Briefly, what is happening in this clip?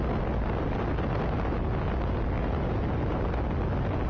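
Loud wind rush on the microphone during flight in a light aircraft, with the aircraft's engine droning at a steady pitch.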